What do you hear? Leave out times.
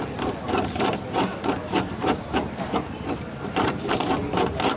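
Hand pop-rivet gun being pumped to set a rivet in sheet-metal roofing.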